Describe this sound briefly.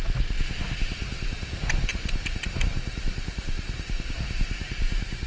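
Wind rumbling on the microphone of a body-worn camera and footsteps on a woodland path, over the steady rush of a small stream.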